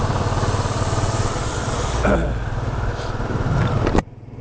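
Royal Enfield Classic 350's single-cylinder engine running at riding speed, with a rushing hiss of wind and wet road. The sound drops away suddenly about four seconds in.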